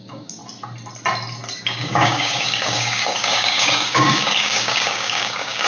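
Peeled boiled eggs pushed off a glass plate with a wooden spatula into hot coconut oil: a few clinks of spatula and eggs on glass, then from about two seconds in the oil sizzles and crackles steadily as the wet eggs hit it.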